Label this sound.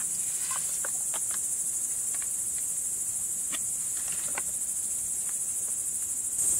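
insects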